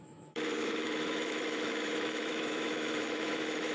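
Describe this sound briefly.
A click.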